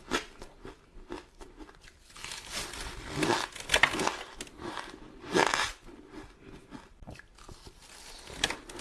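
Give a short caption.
Shaved ice being bitten and chewed close to the microphone: a run of sharp, irregular crunches.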